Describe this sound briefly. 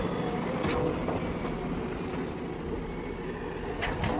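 JCB 3DX backhoe loader's diesel engine running under load while the backhoe digs soil.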